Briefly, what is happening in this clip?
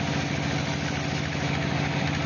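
Band sawmill running as its blade cuts lengthwise through a large log: a steady mechanical drone with a low hum.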